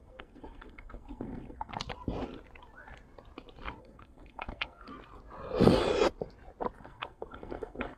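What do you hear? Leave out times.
Slurping and chewing of wide starch noodles in chili sauce.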